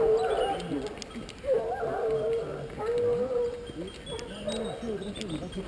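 Hunting hounds baying faintly, in long drawn-out howls: one long call, a longer one about one and a half seconds in, then shorter calls near the end. The pack is giving tongue on a wild boar's trail.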